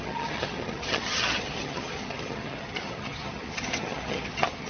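Paper and craft materials being handled: a short rustle about a second in and sharp clicks, the loudest near the end, over a steady low hum.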